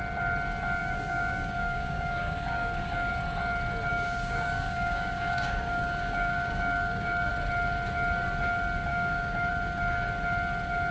Keelung, Taiwan - Train passes
Traditional market next to the waiting train passes, Binaural recordings